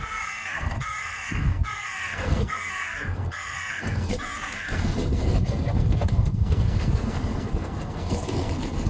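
Carrion crow cawing: a run of about six harsh caws in quick succession in the first half, then stopping, over a steady low rumble.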